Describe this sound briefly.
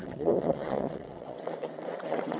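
A hooked pike thrashing and splashing at the water surface beside a float tube, in irregular splashes.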